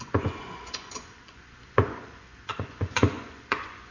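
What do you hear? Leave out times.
Light clicks and taps of a small hand tool working on a disassembled Wi-Fi security camera's housing.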